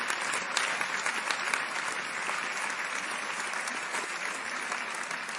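A large theatre audience applauding: dense, many-handed clapping that holds steady throughout.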